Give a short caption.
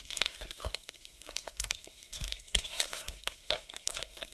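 Silicone spatula mixing melted dark chocolate into softened cream cheese in a glass bowl: a rapid run of short wet clicks and scrapes of the spatula through the thick mixture and against the glass.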